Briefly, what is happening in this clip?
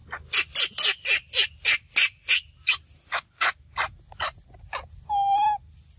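Wild animal calls from the surrounding forest.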